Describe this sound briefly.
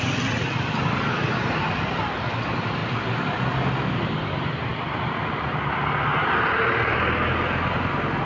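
Parade vehicles driving slowly past, engines running with a steady low hum over street noise.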